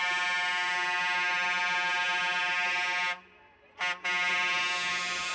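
Truck air horn blowing a long, loud note held at one steady pitch. It breaks off about three seconds in, gives a short blast half a second later, then holds the note again.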